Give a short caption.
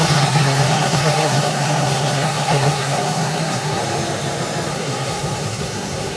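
1987 Siemens Siwamat 285 front-loading washing machine in its final spin.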